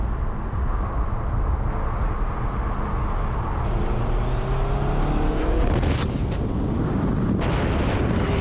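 Car engine and road noise heard from inside a moving car's cabin. About halfway through, the engine note climbs as the car accelerates.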